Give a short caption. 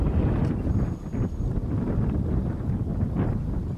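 Gusty wind buffeting the microphone: a loud, rough low rumble that swells and eases with the gusts.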